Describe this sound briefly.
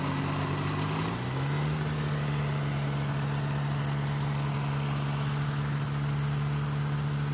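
Powered parachute engine running overhead, its pitch falling slowly as it moves past.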